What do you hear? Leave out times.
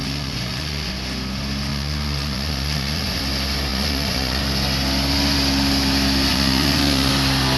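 Side-by-side UTV engine running steadily as it drives through a shallow creek, with water splashing around its wheels.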